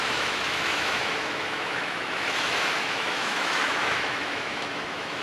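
Steady wind and water noise that swells and eases, under a faint hum of distant motorboats running. A single short click near the end.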